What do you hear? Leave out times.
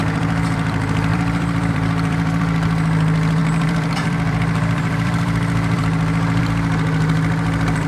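Vintage Austin-Western motor grader's engine running steadily at idle.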